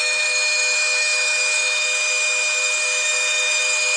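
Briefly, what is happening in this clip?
Several trim routers, including a Kobalt, a Makita and a Bauer, running side by side with no load. Together they make a steady, high multi-tone whine that does not change.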